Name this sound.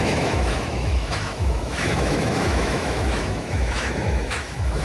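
ocean waves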